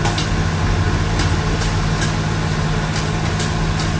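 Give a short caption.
Steady low machine hum, like a fan or refrigerator running, with scattered light clicks at irregular intervals.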